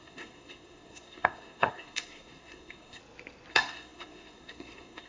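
Wooden spoon scraping and clicking against a white plate while scooping up fried rice, in scattered light taps. A few louder clicks come in the middle, and the sharpest is about three and a half seconds in.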